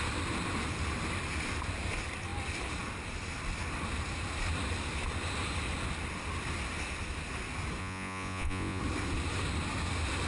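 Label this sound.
kiteboarding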